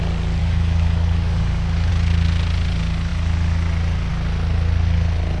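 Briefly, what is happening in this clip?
Helicopter in flight: a steady, low rotor throb that pulses slowly and evenly.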